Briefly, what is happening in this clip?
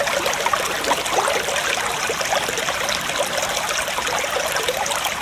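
Rushing water of a fast stream: a steady, even splashing hiss with many fine crackles and little low rumble.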